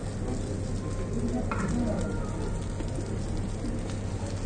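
Vegetable pieces sizzling steadily on a hot tabletop grill plate as they are laid on with metal tongs.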